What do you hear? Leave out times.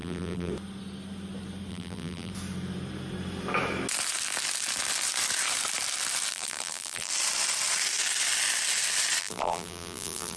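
A knife knocks on a wooden cutting board as raw chicken is sliced, in a cluster of sharp knocks and clicks.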